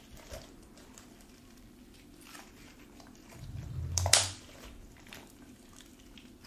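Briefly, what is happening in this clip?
Blue glue slime mixed with deodorant stick being stretched and squeezed by hand, giving sticky crackles and sharp pops of trapped air at irregular intervals.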